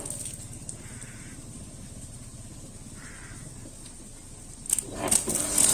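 A few sharp clicks from the pressure-washer gun and lance being handled. Then, about five and a half seconds in, the electric pressure washer starts up and runs loudly and steadily, with a high whine over a hum, as the trigger is pulled.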